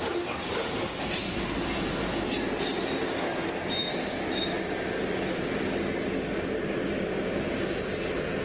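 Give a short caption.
Coal hopper cars rolling past: steady wheel and rail noise with clicking over the rail joints and short wheel squeals.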